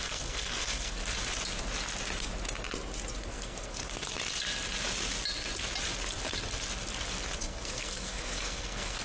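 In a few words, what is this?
gym chalk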